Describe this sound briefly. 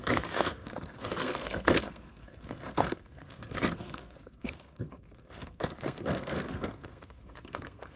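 Gift-wrapping paper crinkling and tearing in irregular bursts as a Newfoundland dog noses, bites and pulls at a wrapped present.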